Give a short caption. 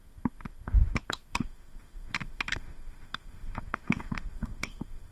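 Irregular crackling, snapping and scraping of dry grass and brush being trodden on and pushed through, with sharp clicks and a few busier bursts.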